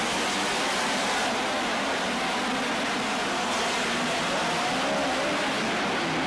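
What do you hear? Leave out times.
A pack of midget race cars racing on a dirt oval, their engines revving up and down continuously through the turns, inside an enclosed arena.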